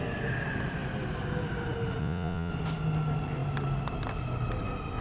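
Nuremberg U-Bahn train running through an underground station, its electric motor whine falling in pitch as it slows, over a steady rumble. A few sharp clicks come from about halfway through.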